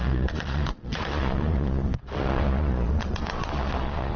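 Reenactment blank gunfire: scattered rifle and machine-gun shots cracking across the field, with a single heavier boom about two seconds in.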